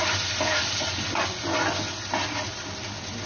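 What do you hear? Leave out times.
Peanut chutney being stirred into a hot tadka (mustard seeds, urad dal and curry leaves fried in oil) in a pan: a steady sizzle, with the stirring utensil knocking and scraping against the pan a few times.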